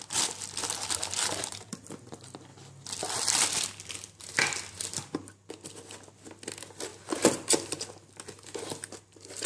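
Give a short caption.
Plastic packaging crinkling and rustling in irregular bursts with short pauses as a wireless router and its bagged accessories are handled and lifted out of a cardboard box.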